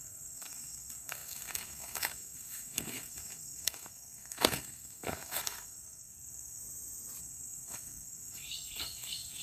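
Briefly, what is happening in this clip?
Steady high-pitched drone of forest insects.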